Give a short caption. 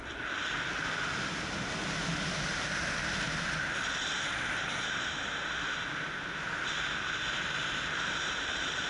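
Wind rushing over an action camera's microphone from the airflow of a tandem paraglider in flight.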